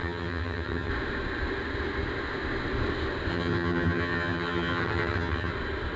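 Wind buffeting the microphone of a moving 50cc bike, with the small engine's steady drone underneath.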